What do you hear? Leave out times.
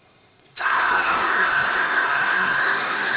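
WARN PowerPlant's built-in air compressor switched on for a test run.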